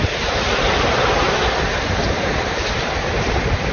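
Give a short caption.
Small waves washing steadily onto a sandy beach.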